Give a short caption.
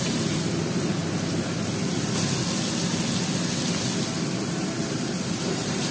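Fried rice frying in a hot wok: a steady sizzle throughout.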